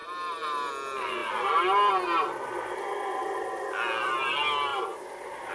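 Red deer stags roaring in the rut: long, wavering calls that rise and fall in pitch and overlap one another, the loudest about two seconds in.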